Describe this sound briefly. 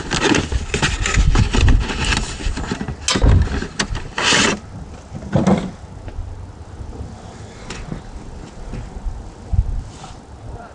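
Handling noise from unpacking a new engine air filter from its cardboard box: a busy run of clicks, rustles and knocks.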